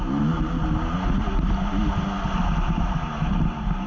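A 2014 Honda CRF 250 motocross bike's single-cylinder four-stroke engine racing, its revs rising and falling with the throttle and gear changes, with wind buffeting the microphone.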